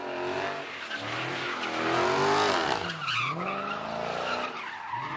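Dodge Scat Pack with its 6.4-litre HEMI V8 doing donuts: rear tyres squealing and skidding on the pavement while the engine revs, the pitch swooping up and down as the car spins.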